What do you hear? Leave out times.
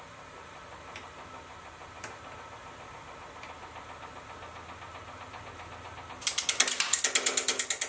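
Wood lathe running steadily with an out-of-round snakewood blank spinning between centres.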